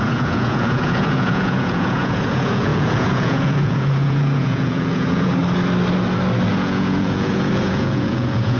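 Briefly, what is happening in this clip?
Engines of several old banger race cars running and revving together, their pitches rising and falling as they accelerate, lift off and pass.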